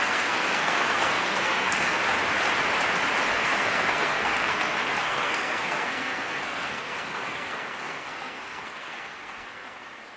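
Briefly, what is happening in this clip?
Audience applauding.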